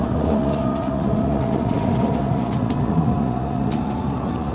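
London Underground Metropolitan line train running between stations, heard from inside the carriage: a steady rumble of wheels on rail with a faint motor whine creeping slightly up in pitch, and occasional sharp clicks from the track.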